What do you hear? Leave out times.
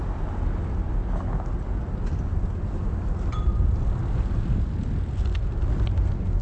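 Heavy wind buffeting on the microphone of a moving ride, over a steady low rumble.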